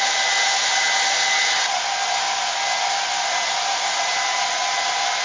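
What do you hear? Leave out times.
SALONIA folding hair dryers (Glossy Care, Speedy Ion and Smooth Shine) being switched on one after another.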